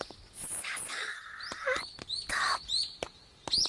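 Birds chirping: a series of short, quick chirps.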